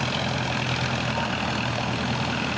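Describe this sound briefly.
Jolly Jumper proto trial truck's engine running at low revs as it crawls over a steep dirt mound.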